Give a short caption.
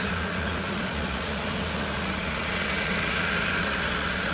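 Diesel engines of a tracked bulldozer and a wheel loader working on sand: a steady low drone whose pitch shifts a few times as the engines rev up and settle.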